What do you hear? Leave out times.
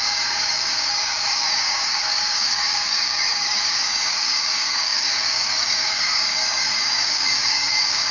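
Compressed-air abrasive jet from a nozzle blasting powdery grit onto a clamped metal test plate in an erosion/wear test rig: a steady, high-pitched hiss.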